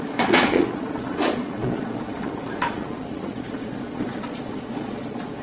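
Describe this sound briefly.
Metal pots and pans being handled on an electric stove.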